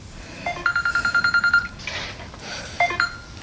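A rapid run of about a dozen short high beeps lasting about a second, then a brief second burst of beeps near the end.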